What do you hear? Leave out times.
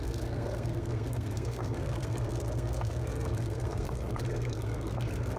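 Pot of rabbit stew boiling.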